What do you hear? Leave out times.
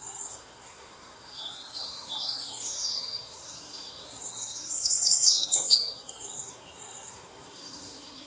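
Small birds chirping and trilling against a faint outdoor background.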